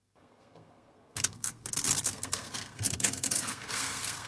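Flexible, articulated 3D-printed plastic dragon being flexed and wiggled in the hand: its jointed segments rattle and click rapidly against each other, starting about a second in.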